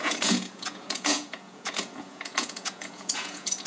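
Small pistol parts being handled and worked apart by fingers: irregular light clicks and rattles, with two sharper knocks about half a second and a second and a quarter in.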